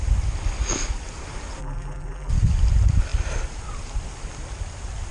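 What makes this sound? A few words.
wind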